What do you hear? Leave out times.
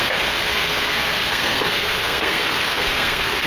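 Steady rainfall.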